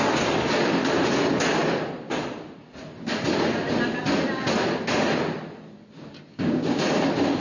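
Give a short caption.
Hand-pulled noodle dough being slapped and thrown against a stainless-steel worktable while it is stretched: a run of irregular thuds.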